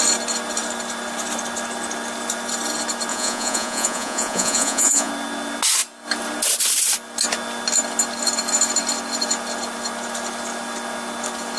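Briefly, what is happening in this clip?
Hands and metal parts scraping and rubbing inside a cast-iron 7.3 Powerstroke diesel engine block, with three brief loud knocks spread through, over a steady hum.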